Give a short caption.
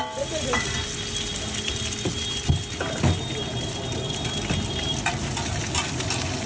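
Egg omelette frying in a pool of butter on a large flat griddle (tawa), sizzling steadily while a metal spatula scrapes, chops and taps across the griddle surface. The spatula gives sharp clacks and scrapes now and then.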